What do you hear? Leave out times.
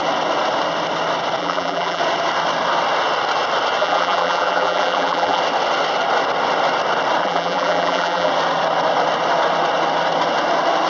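Miniature railway train under way, its locomotive's engine running steadily with continuous running noise from the train.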